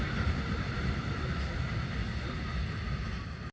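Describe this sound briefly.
Freight train of covered hopper wagons approaching and passing close by.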